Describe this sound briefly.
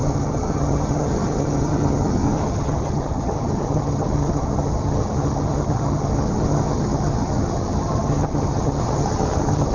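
Motorcycle riding on a dirt road: a steady engine hum.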